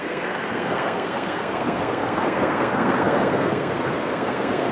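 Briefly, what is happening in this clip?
Sea waves washing.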